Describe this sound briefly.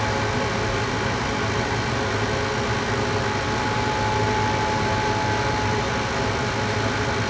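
Two-stage gas furnace running in low stage, its draft inducer fan and lit burner making a steady whir with a thin steady tone; the circulating blower is not yet running.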